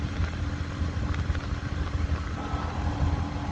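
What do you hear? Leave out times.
Bajaj commuter motorcycle's single-cylinder engine running steadily at cruising speed, with wind and road noise.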